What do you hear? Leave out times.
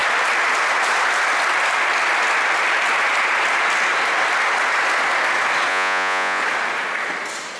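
Congregation applauding in a large church, steady and sustained.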